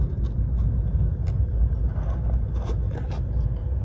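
Steady low background rumble, with a few faint light clicks as fingers handle and turn over moth pupae on a hard surface.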